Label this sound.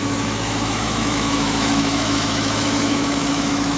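truck engine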